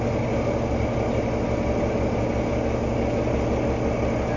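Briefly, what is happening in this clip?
Cummins ISL diesel and Allison B400 automatic transmission of a New Flyer D40LF bus heard from inside the cabin, the transmission running without torque-converter lockup.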